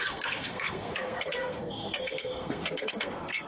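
Metal cleaver blades chopping cooked shawarma chicken on a flat steel griddle: sharp metal clacks at an irregular pace of about two or three a second.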